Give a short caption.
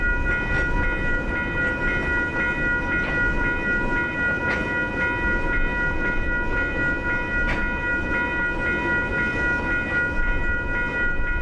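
Freight train's wagons rolling past, wheels rumbling and clacking over rail joints now and then, with a steady high-pitched ringing of several tones over it.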